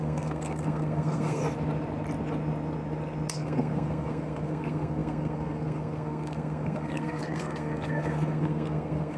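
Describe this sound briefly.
Close-miked mouth sounds of a man eating boiled chicken and soup-soaked tamarind leaves by hand: wet bites, chewing and smacking clicks scattered throughout. A steady low hum runs underneath.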